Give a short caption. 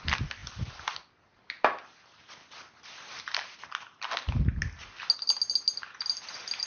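Foil snack bag of garlic cracker nuts crinkling as it is cut open with scissors and handled, with a few dull thumps on a wooden table.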